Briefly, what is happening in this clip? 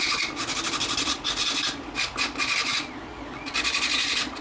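A sanding stick rasping back and forth in quick strokes on the cut edge of a plastic tape dispenser, smoothing away the jagged lines left by a spinning cutting blade. The strokes stop briefly a few times.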